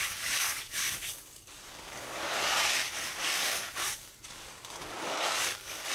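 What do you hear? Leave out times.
Fragile cornstarch crunchies crushed and crumbled by hand: dry crunching and gritty rubbing in bursts.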